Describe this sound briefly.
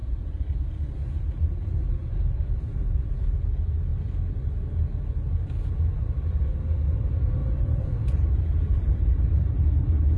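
Low steady rumble of a car driving, heard from inside the cabin.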